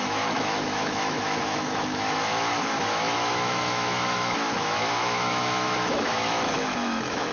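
Harley-Davidson V-twin motorcycle engine held at high revs, its exhaust blasting into a campfire to fan the flames. The pitch dips and picks up again twice, then falls away near the end as the throttle is eased off.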